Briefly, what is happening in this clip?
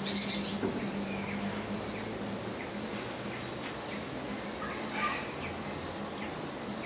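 Forest insects calling.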